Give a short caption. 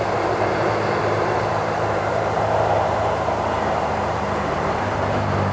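Scale radial-engine rumble from the RC T-28 model's onboard MrRcsound sound system, running steadily at low throttle.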